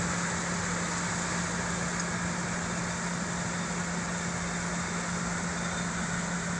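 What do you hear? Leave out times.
Tractor and tractor-drawn potato harvester running steadily while lifting potatoes, with a constant low engine hum under the rattle of the machinery. The sound grows gradually fainter as the machine moves away.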